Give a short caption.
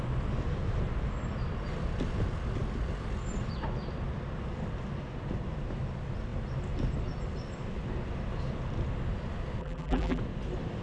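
Riding noise picked up by a bicycle-mounted action camera on a wet road.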